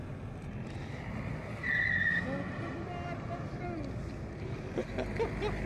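A BMW 530d's tyres skidding as the car drifts, over a steady rush of engine and tyre noise. One loud, high, steady tyre squeal comes about two seconds in and lasts about half a second.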